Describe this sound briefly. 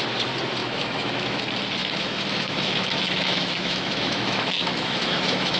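A car engine running.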